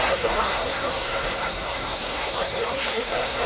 Sanzhi, New Taipei City - Into the platform in front of the beach
桃園縣 (Taoyuan County), 中華民國, 25 June 2012, 10:58